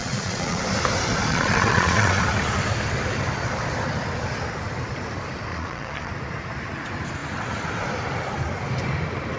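A diesel coach passing close by, its engine rumble and tyre hiss on the wet road swelling to their loudest about one and a half seconds in and then fading. Steady traffic rumble follows.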